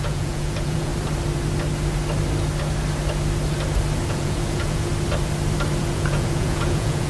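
Clock ticking faintly and evenly, about two ticks a second, over a steady low hum.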